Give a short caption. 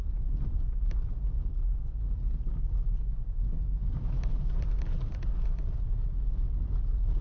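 Car driving, with a steady low rumble of engine and tyres and scattered sharp ticks throughout.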